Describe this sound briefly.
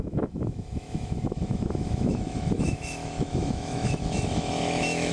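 1954 BSA D1 Bantam's two-stroke single-cylinder engine running and being revved, its pitch rising and falling again and again.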